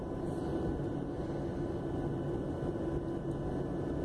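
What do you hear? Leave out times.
Steady cabin noise of a Boeing 737-800 taxiing with its CFM56 jet engines at idle: an even rush with two low, steady droning hums underneath.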